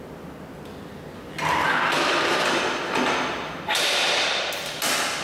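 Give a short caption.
Vise on a dry-cut metal saw being worked by hand: the steel jaw slides along its base with two scrapes.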